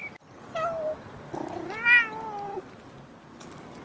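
Domestic cat meowing twice: a short meow about a second in, then a longer, louder meow that bends in pitch.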